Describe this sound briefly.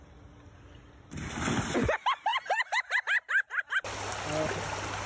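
Laughing voices over water splashing.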